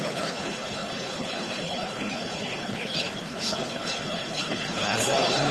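Stadium crowd at a football match: a steady din of many voices that swells near the end.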